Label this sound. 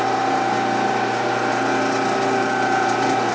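metal lathe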